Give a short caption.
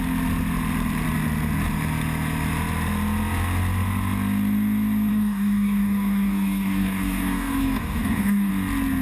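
Vehicle engine held at high revs during a burnout.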